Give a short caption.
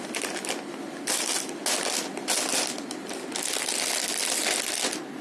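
Clear plastic bag crinkling and rustling as it is handled, in irregular crackles.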